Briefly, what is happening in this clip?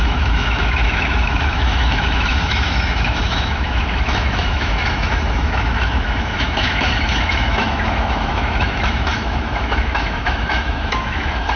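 Passenger train pulling away over station tracks: a steady low rumble.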